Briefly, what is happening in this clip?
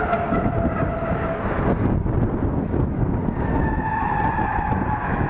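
Empty double-deck car-carrier wagons of a freight train rolling past at close range, a loud steady rumble of wheels on rail.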